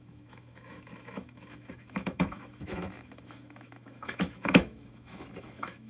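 Irregular plastic clicks, knocks and rattles as the base and brush roll of a Eureka Victory upright vacuum are handled and worked on, with the loudest knock about four seconds in. A steady low hum runs underneath.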